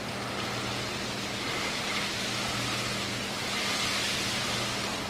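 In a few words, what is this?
lighter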